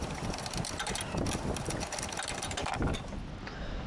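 Scattered clicks and light knocks from a screwdriver being worked on a screw and the plastic cowling of a ride-on mower being handled, about half a dozen sharp ticks over a low rumble.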